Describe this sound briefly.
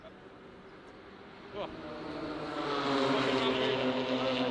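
Race car engine running in a steady hum.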